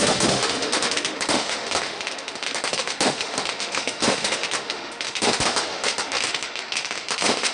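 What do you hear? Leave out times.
Fireworks going off in a dense barrage.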